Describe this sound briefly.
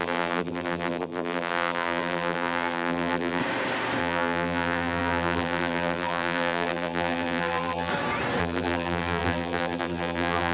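Open-air passenger tram running, a steady vehicle hum, with people's voices and chatter mixed in.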